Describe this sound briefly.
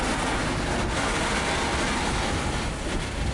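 Loaded bauxite gondola wagons rolling past, steel wheels on the rails making a steady rolling noise with occasional knocks.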